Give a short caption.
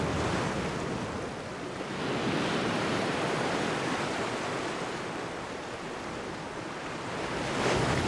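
Heavy sea surf: waves breaking and washing in.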